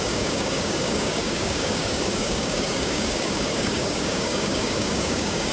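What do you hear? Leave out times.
Small waterfall pouring between boulders into a stream, a steady, even rush of water.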